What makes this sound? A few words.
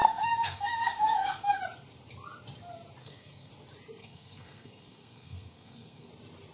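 voice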